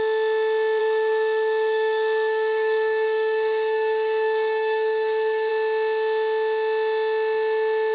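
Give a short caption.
A fire station's alarm siren sounding the call-out for volunteer firefighters.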